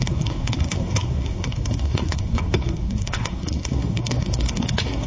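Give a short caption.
Wood fire burning, a steady low rumble of flames under a constant scatter of sharp crackles and pops.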